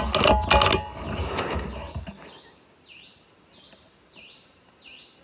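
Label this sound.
air rifle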